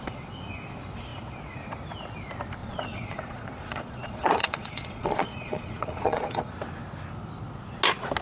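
Light metallic clinks and rattles of a hand tool and small hardware as nuts are taken off a metal bracket, with sharp clinks about four and a half, five and a half and eight seconds in.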